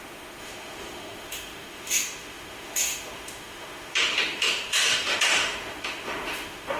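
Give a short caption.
Socket wrench clicking and metal clinking as the bash-plate bolts are undone.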